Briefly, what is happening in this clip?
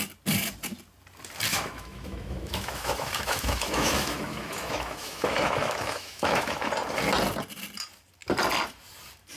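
Small plastic Lego bricks clattering and clicking as they are dug out of a box and dropped onto a table, with a clear plastic bag liner crinkling and rustling as hands rummage through it.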